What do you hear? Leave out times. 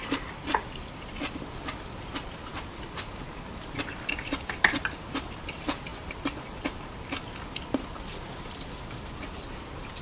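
Chopsticks and tableware clicking and tapping at a dinner table, with some chewing.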